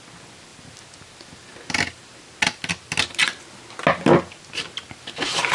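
Scissors snipping through cardstock in a run of short, sharp cuts and clicks after a quiet start, the loudest about four seconds in, with the card being handled on the table near the end.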